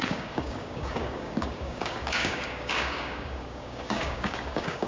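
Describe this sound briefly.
Roller hockey play: a steady low rumble of inline skate wheels rolling, broken by many irregular sharp clacks and knocks of sticks and puck.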